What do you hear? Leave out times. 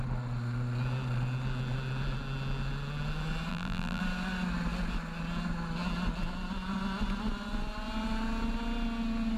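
A TAG kart's 125cc two-stroke engine at racing speed, heard onboard.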